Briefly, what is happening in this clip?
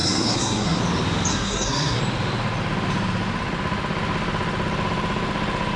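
Go-kart engine running at shifting revs under wind noise.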